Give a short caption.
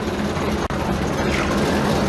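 Concrete mixer's engine running steadily.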